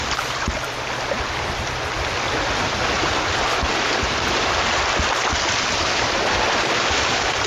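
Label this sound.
wind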